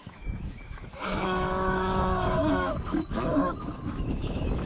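A large animal's long, steady, low call, like a cow's moo, begins about a second in and lasts nearly two seconds. Shorter calls follow.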